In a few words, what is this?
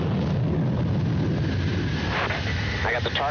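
jet aircraft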